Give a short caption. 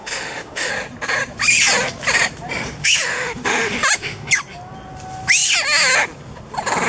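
Macaques calling in a rapid run of short, sharp squeals and screeches.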